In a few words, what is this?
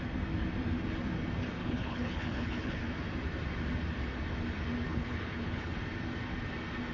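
train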